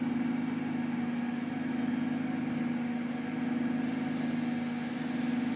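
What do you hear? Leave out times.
Horizontal decanter centrifuge of a DAF-sludge oil extraction plant running: a steady machine drone with a strong low hum over a broad hiss.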